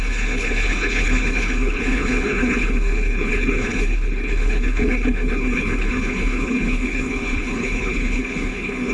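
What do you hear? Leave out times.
Steady running of harvest machinery while a John Deere combine unloads on the go, its unloading auger pouring grain into a grain cart; engines and auger run evenly with no change in pitch.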